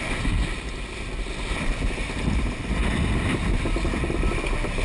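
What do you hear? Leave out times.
Sailing yacht driven at hull speed under spinnaker: water rushing and foaming along the hull with wind rumbling on the microphone.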